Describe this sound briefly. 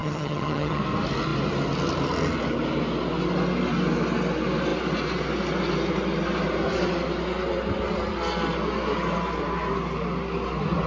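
Four-cylinder Hornet-class race cars running on the speedway oval: a steady, continuous engine drone.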